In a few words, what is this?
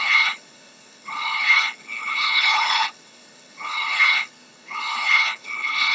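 animal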